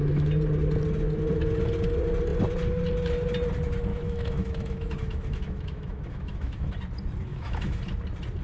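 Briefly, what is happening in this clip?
Wind and ride noise on a trike-mounted action camera while moving, a dense low rumble throughout.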